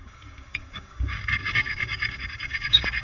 Around Alexanderplatz. China Imbiss - Because i was hungry..
Because i was hungry..
Berlin.., 5 February 2010, 00:14